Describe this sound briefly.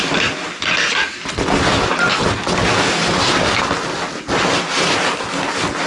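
Fabric rustling and the clicks and light knocks of metal frame poles as a folding camp shelf is collapsed and its fabric body rolled up, with a few sharper knocks scattered through.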